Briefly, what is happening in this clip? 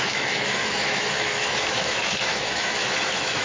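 K'NEX plastic machine driven by a single electric motor, running: a steady whirr and rattle of plastic gears and rods.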